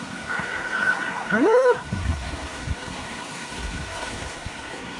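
Shallow stream water running steadily over stones around a wader's feet, with low wind noise on the microphone.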